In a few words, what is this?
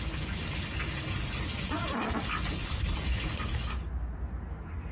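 animal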